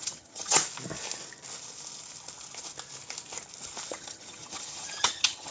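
Bubble wrap crinkling and crackling as it is handled and peeled off a small die-cast model car, with a few sharper crackles about half a second in and again near the end.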